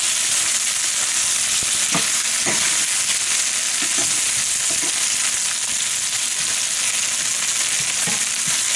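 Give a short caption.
Cornmeal-coated yellow crookneck squash slices sizzling steadily in hot oil in a stainless skillet, with a metal spatula scraping and turning them a few times.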